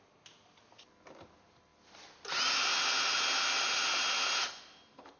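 Cordless drill-driver running steadily for about two seconds, turning the adjustment screw on a Blum AVENTOS HL lift mechanism. A few light clicks and knocks come before and after it.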